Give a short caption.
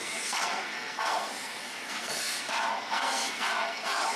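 Three-cylinder DB class 01.10 steam locomotive 01 1075 moving at walking pace, with a steady hiss of escaping steam.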